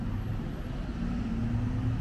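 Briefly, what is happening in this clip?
City road traffic.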